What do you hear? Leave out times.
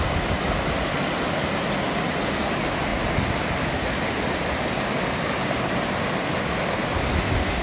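Steady rush of water.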